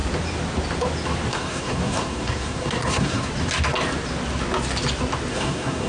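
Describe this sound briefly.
Irregular light clicks and plastic rattles as hands work at the rear handle of a new chainsaw's plastic housing, freeing a paper tag attached there.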